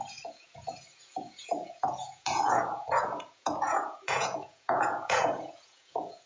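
Metal spoon scraping and clinking against an aluminium kadai while stirring a thick onion-tomato masala. The strokes are quick and repeated, about two a second.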